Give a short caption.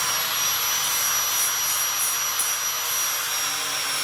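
Angle grinder with a disc grinding the steel of a knife blade: a steady high whine over a grinding hiss.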